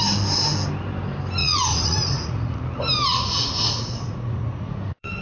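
Deer fawn bleating: three high, falling calls about a second and a half apart.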